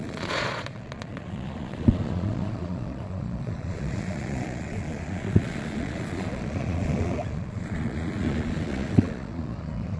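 Distant fireworks going off: four sharp booms a few seconds apart over a steady rush of wind and small waves on the shore.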